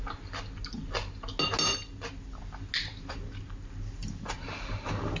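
Close-up chewing of a triangle kimbap (seaweed-wrapped rice with tuna mayo): soft wet mouth clicks, with a louder crunch a little under two seconds in and a smaller one near three seconds.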